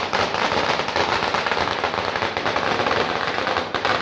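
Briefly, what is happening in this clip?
A Conde sawa, a 5,000-round firecracker string, going off in a loud, continuous rapid-fire crackle of bangs without a break.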